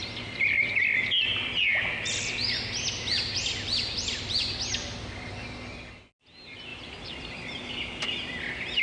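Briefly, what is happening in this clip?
Birdsong.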